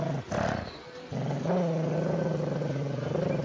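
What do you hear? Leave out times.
Dog growling.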